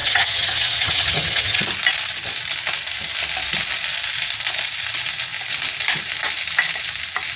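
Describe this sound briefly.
Yellow rice with peas sizzling in a hot non-stick frying pan while a plastic spoon stirs and scrapes it, with small clicks of the spoon on the pan.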